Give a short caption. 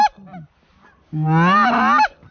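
Canada goose honks blown on a hunter's goose call to bring in an approaching flock.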